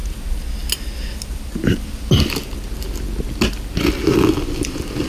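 Hands handling a cardboard box wrapped in clear plastic tape: a few sharp taps and knocks, the loudest a little under two and a half seconds in, with soft rustling of the plastic wrap.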